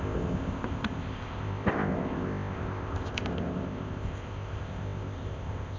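Steady low engine rumble, with a brief louder noisy swell about one and a half seconds in and a sharp click about three seconds in.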